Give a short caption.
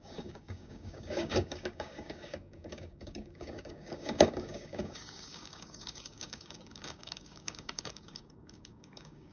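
A cardboard cake box and cake slices on plates being handled: a string of light clicks, taps and rustles.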